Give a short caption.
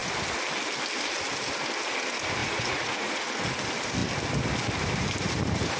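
Heavy rain falling in a steady, dense downpour.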